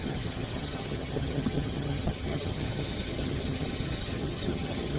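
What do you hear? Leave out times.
HART 10-gallon wet/dry shop vacuum running steadily while vacuuming the driver's side of the car, its motor making a constant hiss with a faint high whine. A few sharp knocks come through.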